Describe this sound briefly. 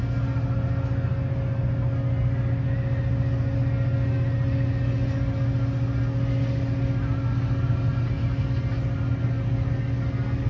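Sounder commuter train's EMD F59PHI diesel locomotive running steadily: a constant low engine hum with a steady tone.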